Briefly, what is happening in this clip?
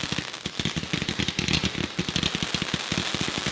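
Consumer fireworks.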